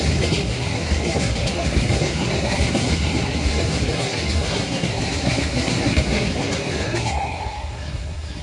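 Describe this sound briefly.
A passenger train sounds its horn as it reaches the level crossing.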